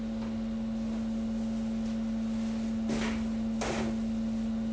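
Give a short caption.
Hydraulic press working at 190 bar.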